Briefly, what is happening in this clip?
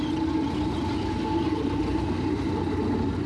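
Hägglunds Bv 206 tracked articulated all-terrain carrier driving past. Its engine runs with a steady drone and a thin whine above it.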